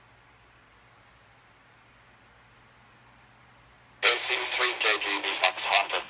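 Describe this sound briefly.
Low steady hum for most of the stretch.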